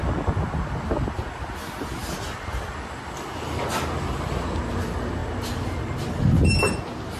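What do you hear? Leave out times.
Schindler 3300 elevator doors sliding, over a steady noise.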